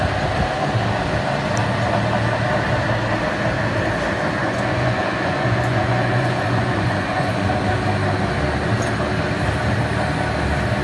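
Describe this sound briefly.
Steady workshop machinery hum and rumble.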